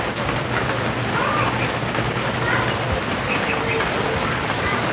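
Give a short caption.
Steady rain falling on leafy garden plants, an even unbroken wash of drops on the foliage.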